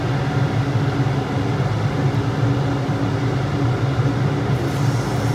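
A steady low machine hum runs throughout. About four and a half seconds in, a high sizzle starts as gulgule batter is dropped into hot mustard oil in an iron kadai and begins to deep-fry.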